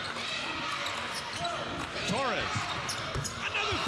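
Live college basketball game sound on a hardwood court: a ball bouncing and sneakers squeaking, with a sharp pair of squeaks about two and a half seconds in, over a steady arena crowd murmur.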